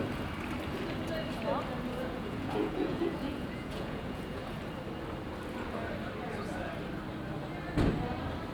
Soundscapes > Urban
Cardiff - Womanby St 01
cardiff, citycentre, fieldrecording